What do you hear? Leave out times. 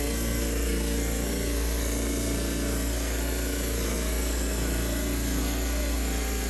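Petrol-engine pressure washer running, with the hiss of its spray jet on wet concrete.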